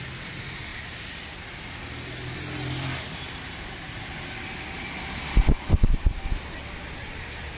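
Street traffic, with scooter and motorcycle engines running past. About five and a half seconds in comes a short cluster of very loud low thumps, the loudest thing heard.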